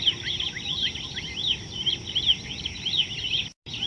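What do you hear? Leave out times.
Many small birds chirping together in a dense, busy chatter of short, quick calls, with a steady high-pitched insect drone underneath.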